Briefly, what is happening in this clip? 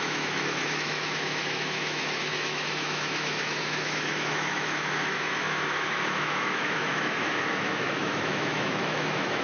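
A C.B. Hay bean harvester threshing black-eyed beans behind a tractor: a steady, loud mechanical din with a low engine hum under a dense rushing hiss of the threshing and cleaning works.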